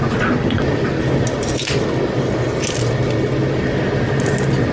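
Garlic cloves being squeezed through a garlic press: a few squishy crunches and sharp clicks, the loudest about two seconds in, over a steady low hum.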